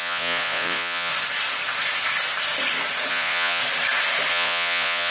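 Chicken pieces sizzling steadily in a non-stick frying pan, with a spatula turning them now and then. The juices have cooked down, so the chicken is now frying in the oil that has separated out.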